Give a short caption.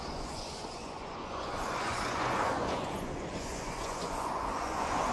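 Radio-controlled race trucks running on a dirt track.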